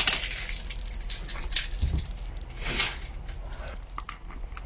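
Light metallic clicks and clinks from a steel concealed cupboard hinge being handled and set against an MDF door, with a couple of short scrapes about two and three seconds in.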